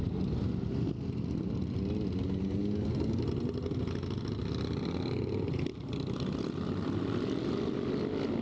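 A Honda Grom's small single-cylinder engine running under way, heard from the rider's helmet, its pitch climbing as it accelerates, with a short dip about five and a half seconds in. Other motorcycle engines are mixed in around it.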